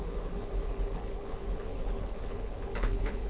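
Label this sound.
elevator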